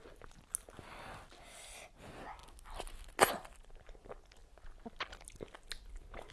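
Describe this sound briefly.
Close-miked eating by hand: soft, wet chewing of fufu and sticky ogbono soup, with lip smacks and finger-licking sounds. Several sharp smacks stand out.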